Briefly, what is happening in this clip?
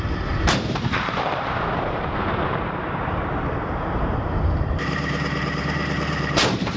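Self-propelled howitzer engines running steadily.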